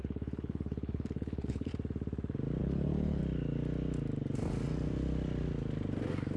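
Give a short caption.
Enduro dirt bike engines running and revving up and down as the bikes ride a muddy forest trail.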